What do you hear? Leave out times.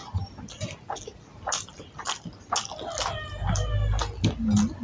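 Open-mouthed chewing and lip smacking of rice and potato curry, many short wet smacks one after another, with fingers mixing the rice on a steel plate.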